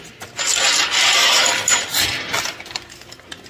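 Small metal fabrication pieces being handled and slid on a metal workbench: a rubbing, rustling sound lasting about a second and a half with a light click near its end, then fainter handling sounds.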